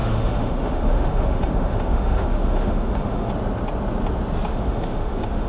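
Car's turn-signal indicator clicking at a steady pace of about three ticks a second over the steady noise of the car driving.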